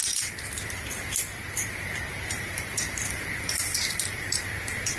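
Steel countersink drill bits with their stop collars clinking against one another as they are handled: a few sharp clinks just after the start, another about a second later, then scattered lighter ticks.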